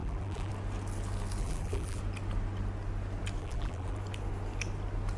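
Mouth sounds of eating and drinking: sipping water through a plastic straw, then soft scattered mouth clicks of chewing, about one a second. A steady low hum runs underneath.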